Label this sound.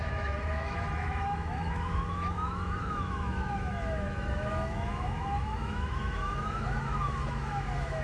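siren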